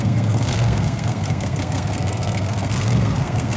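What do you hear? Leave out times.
Chevrolet Monte Carlo SS drag car's engine idling with a loud, steady low note.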